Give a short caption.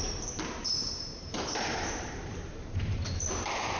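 Squash rally.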